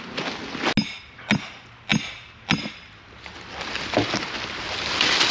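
Hammer driving a wooden grade stake into the ground: four sharp strikes, about one every half second. A steady hiss follows, rising over the last couple of seconds.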